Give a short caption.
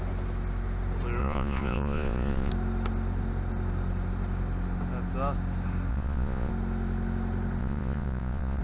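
A sailing yacht's inboard engine running steadily with a low, even drone: the boat is motoring through a windless calm with its sails slack.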